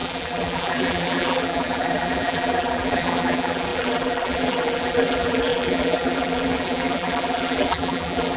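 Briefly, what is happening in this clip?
Industrial plastics-processing machinery running steadily: a constant mechanical hum with several held tones over a noisy whirr, broken by a few sharp knocks and clanks.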